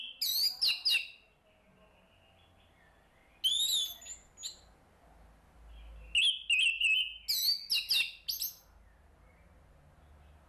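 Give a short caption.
Orange-headed thrush singing.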